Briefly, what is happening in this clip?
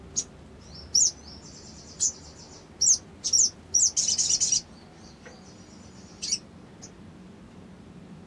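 Caged male sunbird (sogon) calling: sharp, high chirps at irregular intervals, some in quick clusters, with a few short buzzy trills in between.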